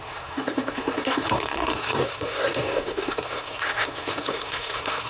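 German shepherd splashing out of a pond and running through the shallows at the water's edge: scattered splashes and patters, the loudest splash about one and a half seconds in.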